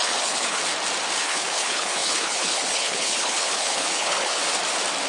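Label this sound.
ambience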